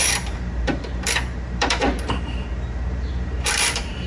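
Hand ratchet clicking and tapping in short, irregular bursts, about half a dozen clicks, as a screw is tightened to clamp ground-wire connectors to a car's metal radiator support, over a steady low hum.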